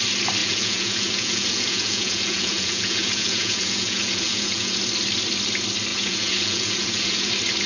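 Bread slices coated in egg deep-frying in a pan of sunflower oil: a steady sizzling hiss, with a faint low hum underneath.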